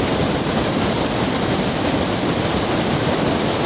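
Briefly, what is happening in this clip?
Fast river rapids rushing: a steady, unbroken noise of whitewater that holds even throughout.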